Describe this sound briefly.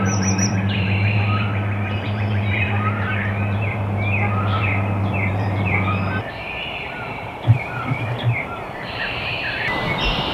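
Wild songbirds chirping and calling in many short, downward-sweeping notes.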